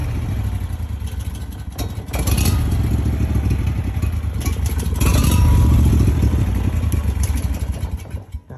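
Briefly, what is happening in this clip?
Small air-cooled twin-cylinder engine running on a test bench, its revs rising and falling as the throttle is worked by hand.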